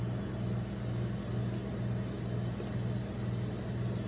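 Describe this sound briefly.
Steady low hum of the rolled-ice-cream cold plate's refrigeration unit, pulsing evenly.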